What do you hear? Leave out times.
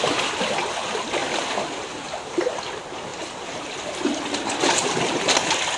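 Sea water sloshing and splashing among rocks and pebbles.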